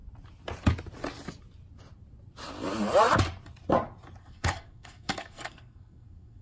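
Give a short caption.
A VHS cassette and its box being handled: light rustling and taps.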